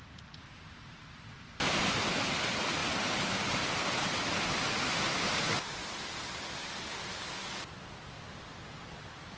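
Rushing noise of water in edited stretches: a loud burst of about four seconds begins one and a half seconds in and cuts off suddenly. A woodland mountain stream then flows over rocks more quietly, dropping again near the end.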